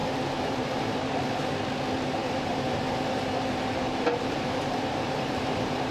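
A steady machine hum with a constant low tone and its overtones, unchanging throughout, and a single faint click about four seconds in.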